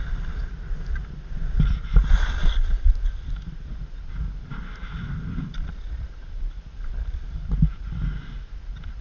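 Skis scraping over snow through a series of turns, with wind rumbling on the camera microphone. The loudest scrape comes about one and a half seconds in, and the sound is quieter through the second half.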